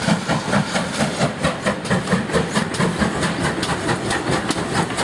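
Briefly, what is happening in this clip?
Steam tank locomotive pulling away with a train of coaches: a steady rhythm of sharp chimney exhaust beats over a hiss of steam, growing louder as it comes past.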